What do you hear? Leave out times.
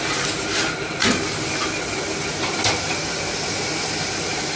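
Steady kitchen hum with three sharp metallic clicks.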